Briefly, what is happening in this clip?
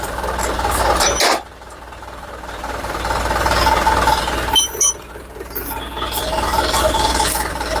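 A machine or motor running steadily and loudly, with a constant tone and low hum.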